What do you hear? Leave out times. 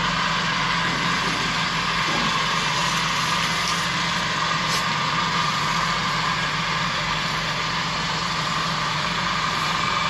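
Steady background hum and hiss with no change in level, the constant room noise under the recording.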